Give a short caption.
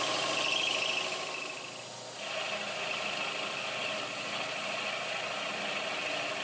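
Vertical milling machine running.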